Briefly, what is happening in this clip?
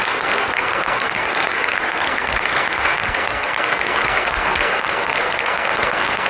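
Congregation applauding at length, a steady wash of many hands with sharp individual claps close by standing out.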